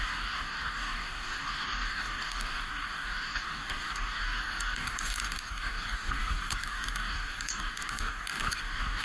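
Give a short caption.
Toboggan runners hissing steadily over the packed snow of a sledging run, with scattered sharp scrapes and clicks and a constant low rumble.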